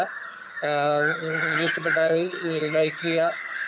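A man talking in Malayalam, with a short pause about half a second in, while birds call in the background.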